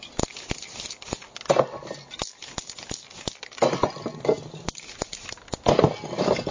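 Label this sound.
spray can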